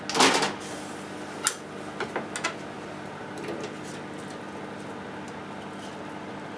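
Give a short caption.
Scattered knocks and clatters of utensils in a stainless steel sink over a steady low hum.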